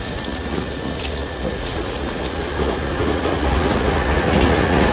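Nankai 10000 series electric train moving slowly along the depot track, its running noise a steady low rumble that grows louder from about three seconds in.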